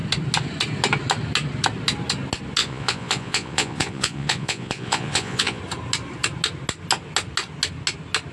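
Rapid, evenly paced metal tapping, about four strikes a second: a hammer knocking on the back of a cutter blade to chop through a wire on a motorcycle's magneto stator.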